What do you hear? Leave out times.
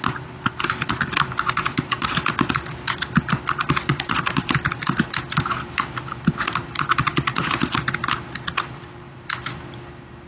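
Typing on a computer keyboard.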